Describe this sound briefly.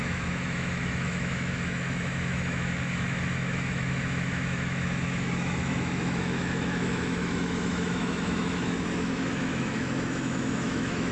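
ULPower UL350iSA four-cylinder aircraft engine and propeller droning steadily in cruise at about 2,600 rpm, heard inside the TAF3 Flamingo's cockpit over a steady hiss of airflow.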